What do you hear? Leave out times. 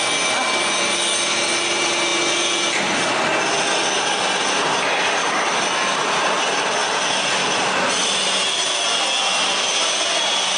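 Steady, loud machine noise: a continuous hiss and whine with several high steady tones, barely changing in level.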